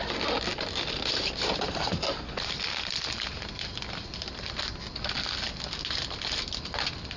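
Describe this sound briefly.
Thin plastic packaging crinkling, rustling and tearing as a packaged yakisoba kit is unwrapped, in irregular bursts of crackle.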